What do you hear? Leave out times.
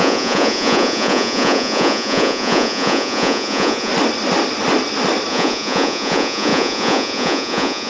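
A male superb bird-of-paradise's courtship display.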